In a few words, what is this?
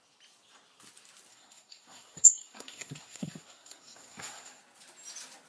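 finch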